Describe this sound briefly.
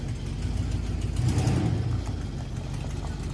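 Motorhome engine running steadily at low speed.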